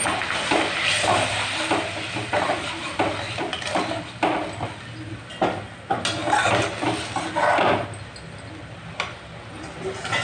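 A steel spoon stirring curry gravy in a black kadhai, with repeated scraping and clinking of metal on the pan over the gravy's light sizzle. The clinks thin out near the end.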